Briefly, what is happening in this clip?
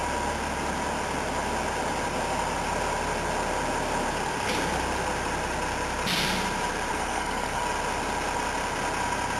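Unimog road-rail tractor's engine idling steadily.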